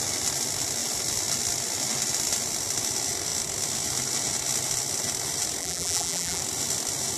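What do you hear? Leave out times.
MAG (gas metal arc) welding arc burning continuously while laying a fillet weld, a steady crackle with spatter.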